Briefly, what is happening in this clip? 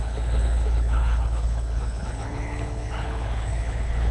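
Wind rumbling on the microphone, with the faint buzz of an RC plane's SunnySky X2212 1400 kV brushless motor and 8x4 propeller flying overhead.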